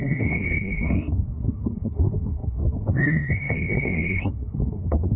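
A person whistling two long, steady notes to call a herd of Boer goats in; the second note slides up at the start and end. Wind rumbles on the microphone underneath.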